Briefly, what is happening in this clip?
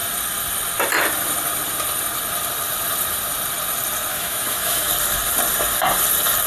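Chopped onion sautéing in a little hot oil in a stainless steel saucepan, a steady sizzle.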